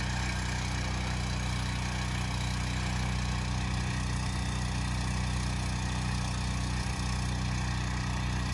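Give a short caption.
Small gasoline engine on a Little Beaver hydraulic power unit running steadily, driving a hydraulic earth drill that turns a screw anchor into the ground.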